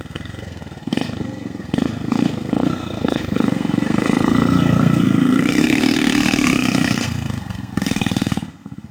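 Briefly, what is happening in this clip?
Honda Titan small single-cylinder four-stroke motorcycle revving hard as it is ridden up a steep dirt bank, with the throttle blipped on and off in short surges.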